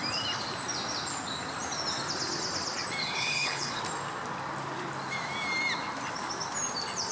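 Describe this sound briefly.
Mallard ducks quacking on a pond, amid a busy, continuous chorus of small birds' chirps and quick trills, over a steady background hiss.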